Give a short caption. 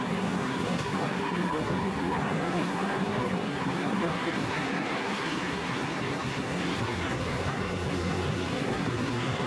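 Hitachi ZX690LCH-6 mining excavator's diesel engine and hydraulics running steadily under load as it digs and swings with blasted granite.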